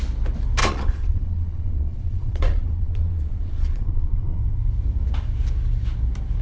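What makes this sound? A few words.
hum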